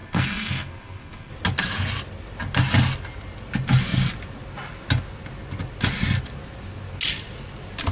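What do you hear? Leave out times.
Irregular clicks, clinks and short scrapes of plastic and metal parts as a PlayStation 4 Slim console is taken apart by hand.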